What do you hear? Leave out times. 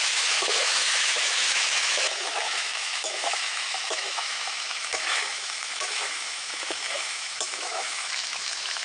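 Food sizzling as it fries in a pan, with stirring scrapes and clicks.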